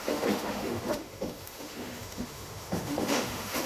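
A wooden spoon stirring meatballs and onions in a nonstick frying pan, with several light scrapes and knocks over a faint sizzle of the meat frying in its own released juices.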